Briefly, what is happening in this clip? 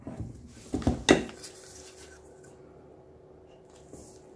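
Plywood parts and wooden clamp pieces handled and set down on a workbench: a long, irregular series of sharp clicks and wooden knocks, with a faint steady hum behind them at times.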